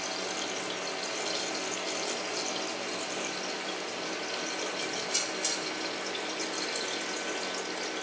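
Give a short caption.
Saltwater reef aquarium's circulation pumps running: a steady rush of moving water with a constant pump hum. A few short, sharp clicks now and then.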